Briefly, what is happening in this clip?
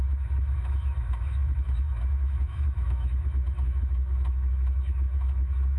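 Off-road buggy's engine running, picked up by a camera mounted under the chassis at the rear axle: a loud, heavy low rumble.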